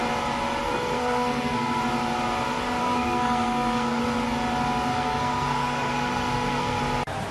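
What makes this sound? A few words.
train engine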